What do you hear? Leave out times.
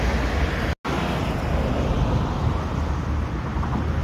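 Steady outdoor noise by the sea: wind rumbling on the microphone over the wash of water on the shore rocks.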